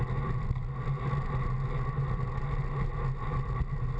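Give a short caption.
Steady wind rush on a GoPro's microphone, with tyre rumble from a road bicycle rolling on pavement: a constant low noise.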